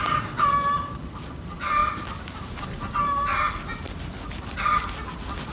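Backyard chickens clucking, short calls coming every second or so, with one sharp click about four seconds in.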